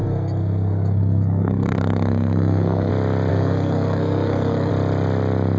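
A GPI Attitude 15 subwoofer, powered by a DC Audio 2.0k amplifier, plays a 33 Hz test tone at full power as a loud, steady drone. It steps up in level about two seconds in, as the amplifier reaches full output.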